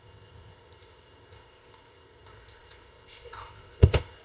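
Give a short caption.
Computer mouse and keyboard clicks.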